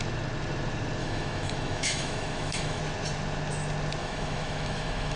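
A few light clicks and taps of hands working on a disassembled Nokia 5 phone's frame, the clearest about one and a half and two and a half seconds in, over a steady low background hum.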